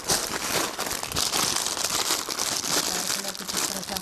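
Clear plastic garment packaging crinkling and rustling as plastic-wrapped suit packs are handled and laid one on another, a continuous crackle of many small crinkles.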